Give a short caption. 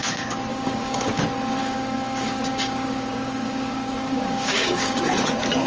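MIG welder arc crackling and spitting as it lays a weld with CO2/argon shielding gas, throwing spatter.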